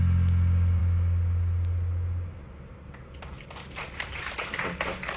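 A band's final low, bass-heavy chord ringing on and then cut off about two seconds in. An audience starts clapping about two and a half seconds in, the applause thickening toward the end.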